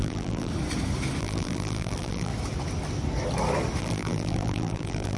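Steady rush of fast-flowing water in a concrete drainage channel, with wind rumbling on the microphone.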